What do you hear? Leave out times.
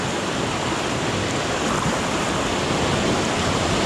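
Whitewater rapids rushing around an inflatable river raft: a steady dense rush of churning water that grows gradually louder as the raft runs down into the rapid.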